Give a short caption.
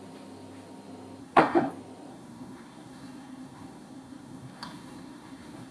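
Bottled ale being poured into a pint glass, faint against a steady low hum, with a few sharp glass clinks and knocks.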